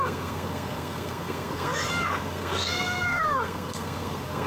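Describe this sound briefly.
Baby tabby kittens mewing over and over, about seven short high-pitched mews that each rise and fall in pitch.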